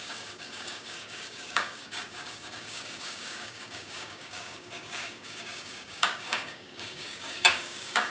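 A soft cloth steadily rubbing finishing oil over a stained wooden guitar body, a generous first coat, with a handful of short sharp clicks scattered through.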